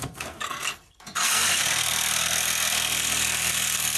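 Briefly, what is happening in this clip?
Clicks and knocks of a pry bar working against the window frame.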